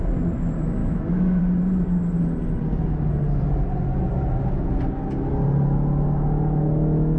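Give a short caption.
Renault Clio 182's 2.0-litre 16-valve four-cylinder engine running hard on track with a cone filter intake, heard from inside the cabin.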